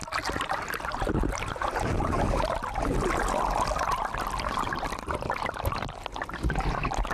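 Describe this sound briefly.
Water gurgling and splashing right at the microphone, held at the surface beside a moving kayak's hull, with a heavy low rumble.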